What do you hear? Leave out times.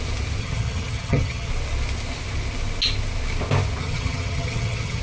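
Pan of shredded chicken left on the gas flame, sizzling faintly over a steady low hum, with three sharp clicks.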